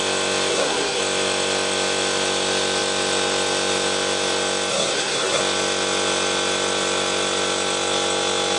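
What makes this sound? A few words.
air compressor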